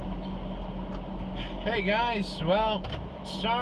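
A car's steady low hum heard from inside the cabin, with a man's voice starting about halfway through, its words unclear.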